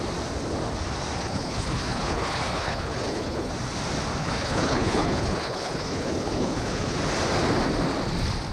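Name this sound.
ocean surf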